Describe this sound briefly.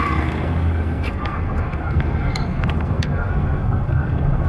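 Steady low rumble of a car's engine and road noise heard from inside the moving vehicle, with scattered clicks and knocks.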